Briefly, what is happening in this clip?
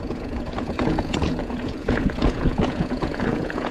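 Mountain bike clattering down a rough, rocky trail: a dense, irregular run of knocks and rattles from the bike as it goes over stones and roots, over a steady low rumble.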